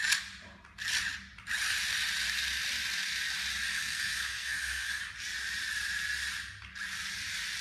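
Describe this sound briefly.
Small DC gear motors of a homemade RC car whirring as it drives.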